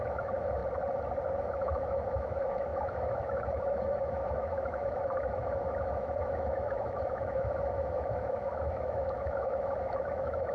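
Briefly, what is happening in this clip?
Stream water flowing past a submerged underwater camera: a steady muffled rushing with faint scattered ticks and crackles.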